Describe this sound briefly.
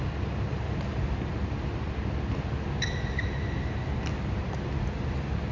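Steady low rumble of a large indoor sports hall's ventilation.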